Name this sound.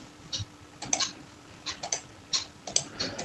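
clicks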